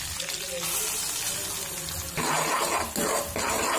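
Onion paste sizzling in hot oil in a kadai, then stirred with a metal spoon. A little past halfway, a run of quick scraping strokes begins, about four a second.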